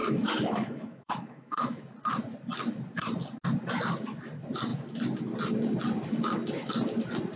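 A person chewing crunchy food close to the microphone: a steady run of crisp crunches, about three a second.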